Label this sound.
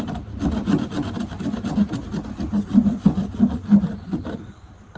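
wood shaving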